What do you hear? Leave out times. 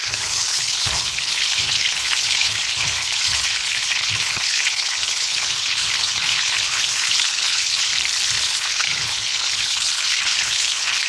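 Chorizo pieces frying in rendered fat in a skillet over medium-high heat: a steady, even sizzle, with a spatula now and then knocking and scraping in the pan as the pieces are stirred.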